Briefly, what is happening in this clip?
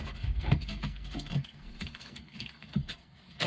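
Protective plastic film being peeled off an acrylic window pane: irregular crackling and rustling of the film, with sharper ticks scattered through it.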